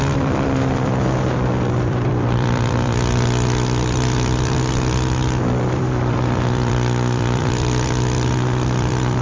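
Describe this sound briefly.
KTM Duke 390's single-cylinder engine running through a Remus S-Flow exhaust with no catalytic converter, holding a steady note while the bike is ridden on the road.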